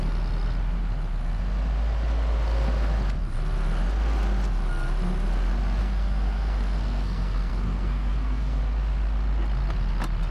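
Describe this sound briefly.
Backhoe loader's diesel engine running steadily under load as it carries a tree stump in its front bucket.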